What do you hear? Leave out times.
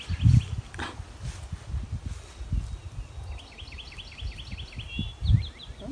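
A songbird singing.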